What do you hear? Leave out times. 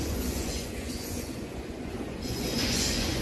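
Double-stack container well cars rolling past: a steady rumble and clatter of steel wheels on the rails, with high-pitched wheel squeal coming and going.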